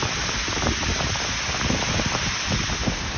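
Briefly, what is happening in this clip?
Wind buffeting the microphone over a steady rushing noise, with irregular low thumps.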